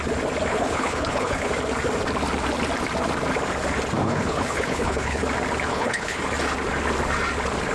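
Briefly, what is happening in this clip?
Whole battered chickens lowered into hot oil in a cast-iron cauldron (gamasot), the oil bubbling and sizzling.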